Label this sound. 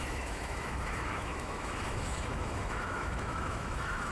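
squeal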